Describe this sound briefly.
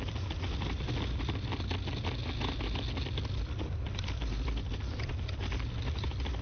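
Steady wind rumble on the microphone: a constant low rumble with a hiss of outdoor noise above it, with no separate events.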